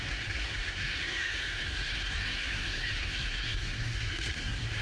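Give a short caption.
Drift trike rolling downhill on asphalt, its hard plastic rear-wheel sleeves sliding and hissing over the road surface, with wind rumbling on the microphone.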